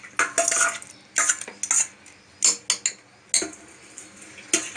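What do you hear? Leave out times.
Stainless-steel bowl and metal utensils clinking and clattering irregularly as raw mutton pieces are mixed and moved around in it.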